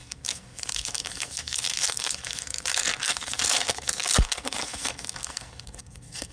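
A foil trading-card pack being torn open, its wrapper crinkling and crackling, loudest about four seconds in, then fainter rustling as the cards are drawn out.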